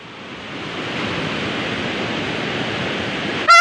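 Steady rushing roar of a river in flood, swelling over the first second and then holding even. A loud, high-pitched shout cuts in near the end.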